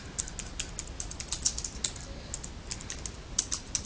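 Typing on a computer keyboard: a quick, uneven run of faint key clicks, with a few louder taps near the end.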